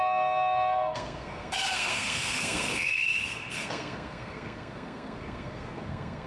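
A steady chord of several tones cuts off about a second in. Then compressed air hisses sharply from the standing Kintetsu 22600-series train for about two seconds, peaking twice, and a low steady hum is left.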